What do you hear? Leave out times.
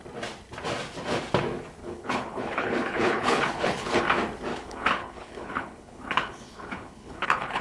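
Plastic ball rattling as it rolls around a circular ball-track cat toy.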